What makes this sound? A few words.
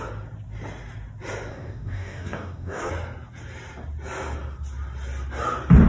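dumbbell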